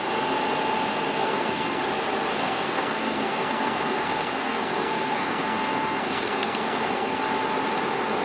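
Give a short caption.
LFQ slitting rewinder machine running: a steady mechanical rush with a constant whine over it.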